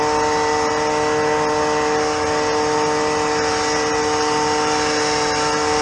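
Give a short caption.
A motorised machine running steadily: a constant hum with several fixed pitches over a noisy drone.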